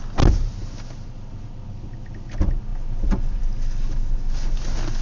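A car door slams shut about half a second in, followed by two more thumps about a second apart near the middle, over the steady low hum of the car's idling engine.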